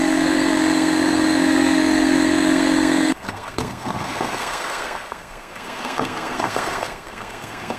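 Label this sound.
water splashing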